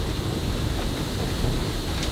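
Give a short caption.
Narrow-gauge steam locomotive working upgrade, heard from the cab: a steady loud running noise of the engine and wheels on the rail, with many small clicks.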